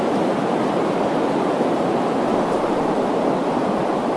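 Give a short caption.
Steady rushing noise, even throughout, with no tone, rhythm or voice in it.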